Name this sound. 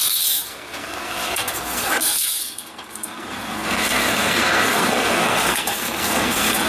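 clip machine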